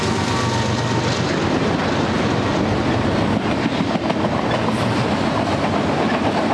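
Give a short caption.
Long freight trains rolling past close by, BNSF double-stack container cars and auto-rack cars: a steady rumble of steel wheels on rail with clickety-clack over the rail joints.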